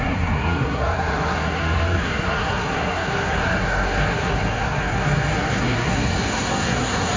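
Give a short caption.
Engines running at a tree-trimming job.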